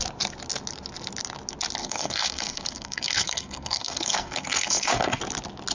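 Foil wrapper of a trading-card pack crinkling and tearing as it is ripped open by hand: an irregular run of sharp crackles and rips.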